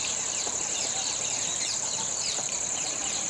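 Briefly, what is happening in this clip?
Steady high-pitched drone of insects in roadside forest.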